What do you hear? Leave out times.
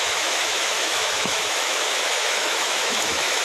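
Floodwater rushing steadily down a street.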